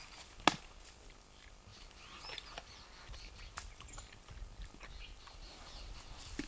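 Indian wild boar crunching the bones of a piglet carcass in her jaws: scattered cracks and chewing, with one sharp loud crack about half a second in. A grey francolin (grey partridge) calls in the background around two and a half seconds in.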